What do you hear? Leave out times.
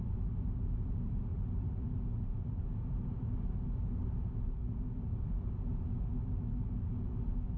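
Car driving at a steady pace: an even, low rumble of road and engine noise with a steady hum, no change in pitch.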